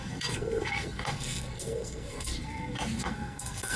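Metal parts tapped and clinking together in sharp, separate knocks, four of them clearly. Near the end, a steady high hum with a hiss comes in.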